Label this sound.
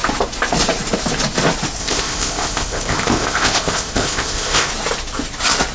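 handling noise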